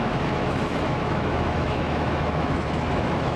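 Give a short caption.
YSTADT KMD 3150X4 CNC double-bending hydraulic folding machine running: a steady, even mechanical drone with a low hum underneath, and a few faint clicks scattered through.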